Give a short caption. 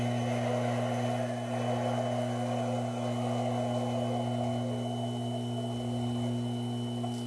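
Mini metal lathe running, its motor and drive giving a steady hum while turning a small metal pin.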